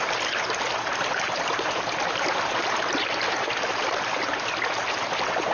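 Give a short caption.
Reef aquarium water trickling steadily.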